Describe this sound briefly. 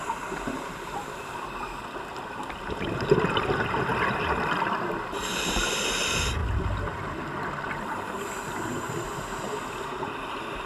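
Scuba regulator breathing underwater.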